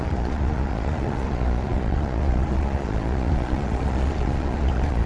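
Wind buffeting the microphone: a steady low rumble with a soft noisy wash above it, and no duck calls.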